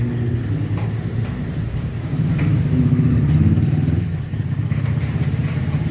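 A low engine rumble that swells about two and a half seconds in and eases off about two seconds later.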